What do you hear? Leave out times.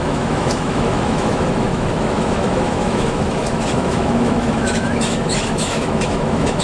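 Hino RK bus's diesel engine and road noise heard from inside the cabin at highway speed, a steady low hum.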